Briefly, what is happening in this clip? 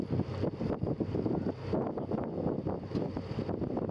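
Wind buffeting the microphone over the steady low hum of a boat's engine.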